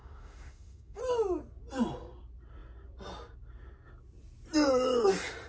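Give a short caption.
A man's strained grunts and gasps of effort while squatting with a dumbbell, about five short cries falling in pitch.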